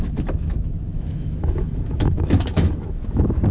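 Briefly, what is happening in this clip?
A pickup's door being opened and someone getting out, heard as a string of clicks, knocks and rattles over a low rumble, with some wind on the microphone.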